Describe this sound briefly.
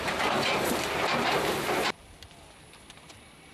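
Military cargo trucks' engines running steadily.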